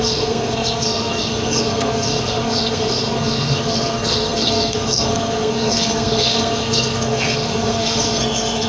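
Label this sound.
bird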